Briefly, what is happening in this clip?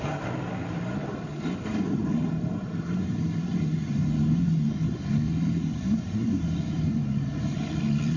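Off-road 4x4's engine revving up and down hard as it drives through a shallow river and onto rocks, with water splashing around the wheels.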